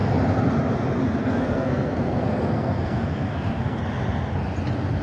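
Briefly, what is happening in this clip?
A large engine running steadily with a low hum over a rushing noise.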